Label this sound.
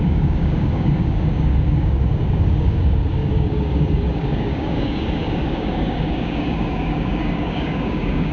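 metro train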